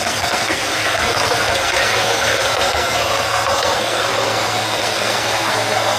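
OO gauge model train (Heljan class 128 parcels railcar) running along the layout track: a low steady motor hum with scattered clicks of the wheels over rail joints, a few sharper clicks around two and a half to three and a half seconds in. A louder running sound from another passing model train is cut off just after the start.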